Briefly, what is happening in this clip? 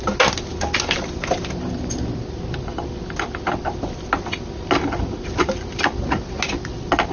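Irregular clicks and clinks of brass gas fittings, hose and hand tools being handled and fitted together.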